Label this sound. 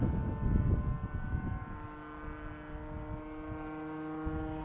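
model airplane engine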